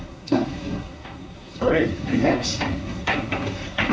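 Marker pen writing on a whiteboard in a few short scraping strokes, with a brief mumbled voice about two seconds in.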